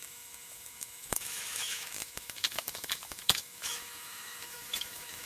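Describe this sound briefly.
Soft, quiet squishing and scraping of a plastic spoon working baby food puree into plastic popsicle molds.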